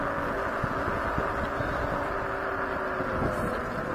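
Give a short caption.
Kaabo Wolf Warrior 11 electric scooter under way, its dual motors giving a steady whine that drops slowly in pitch, over a low rumble of wind buffeting the microphone.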